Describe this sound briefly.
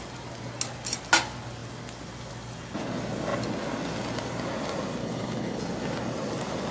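Metal tongs clink a few times against a flat-top griddle where pork belly is frying.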